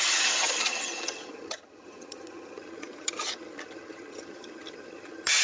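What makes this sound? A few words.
cut-off saw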